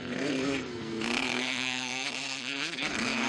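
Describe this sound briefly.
Small youth motocross bike engines revving hard as riders pass close by one after another, the pitch rising and falling with throttle and gear changes.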